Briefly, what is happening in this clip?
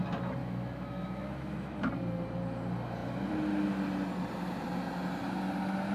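Cat 315D L hydraulic excavator working.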